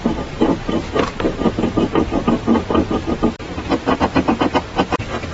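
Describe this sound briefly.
Brass threaded foot being screwed by hand into the black-painted metal base of a vintage balance scale.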